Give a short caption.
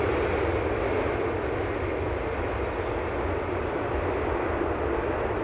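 Boeing 747-8 freighter's four GEnx-2B jet engines running as the airliner rolls out after touchdown.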